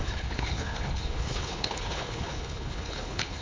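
Soft scraping and a few faint ticks of dry soil and clods being moved while a small hole is dug out with a hand cultivator and by hand.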